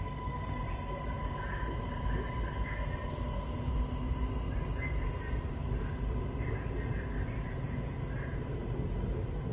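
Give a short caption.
Metro train running with passengers aboard.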